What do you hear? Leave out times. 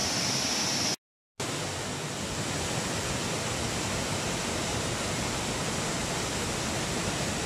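A large waterfall in heavy flood flow: a steady rush of water pouring over rock and through rapids.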